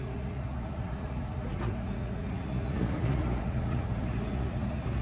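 Diesel engine of a JCB 4CX backhoe loader running steadily, heard from inside the cab, as the backhoe arm works in the trench. It gets a little louder about one and a half seconds in and stays up as the hydraulics take load.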